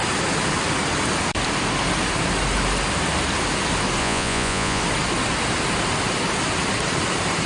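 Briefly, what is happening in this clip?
Fast-flowing river rushing over boulders and shallow rapids: a steady, even rush of water that never lets up.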